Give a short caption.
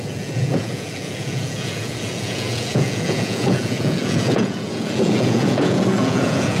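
Double-deck electric tram no. 180 rolling past on its track: a steady rumble of steel wheels on rail with several sharp clicks and knocks, growing louder as it passes close.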